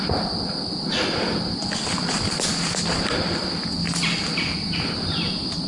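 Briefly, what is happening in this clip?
Footsteps through forest leaf litter and undergrowth, with a few sharp snaps.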